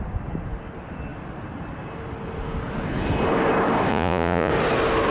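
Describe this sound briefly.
Lufthansa CRJ-900 regional jet's two rear-mounted turbofans passing low overhead on approach.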